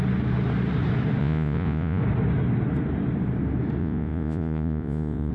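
A deep rumble echoing up a mine shaft, fading slowly, with a few faint clicks near the end.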